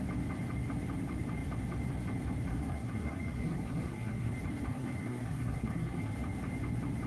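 Shop machinery running steadily: a low mechanical rumble with a constant high whine and a rapid, regular ticking.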